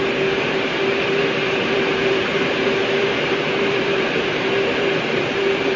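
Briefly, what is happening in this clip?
Steady in-flight aircraft noise: engine and airflow rush with a constant hum underneath.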